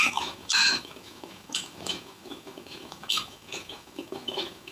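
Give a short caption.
A person chewing and eating rice and beans with fried plantain and stew: soft, irregular wet mouth sounds and small clicks.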